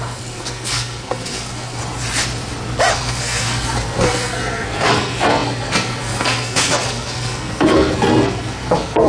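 Steady low hum of room tone with scattered light knocks and brushing sounds, and a muffled voice near the end.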